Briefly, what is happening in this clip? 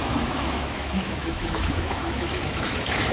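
Kayak paddles dipping and splashing in sea water.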